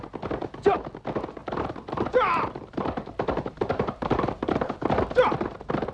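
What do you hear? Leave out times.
Hoofbeats of several horses galloping on a dirt track, a dense irregular drumming of thuds, with a few short high cries over them.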